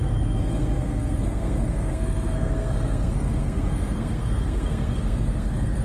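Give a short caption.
Small plane's engine and propeller running steadily in cruise, heard from inside the cabin, with the rush of air over the airframe.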